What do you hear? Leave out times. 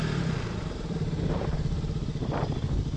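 Sport motorcycle engine running as the bike rides along.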